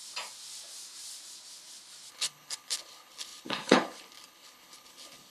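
Hands fitting a metal lockset mounting plate against a wooden door: faint rubbing and a small click, then a sharp double knock just before three and a half seconds in.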